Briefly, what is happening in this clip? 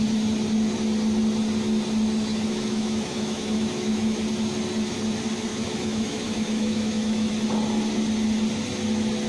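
Automatic-loading CNC router and its dust-extraction system running: a steady machine hum with a constant tone and a hiss above it.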